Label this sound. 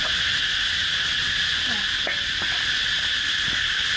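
insects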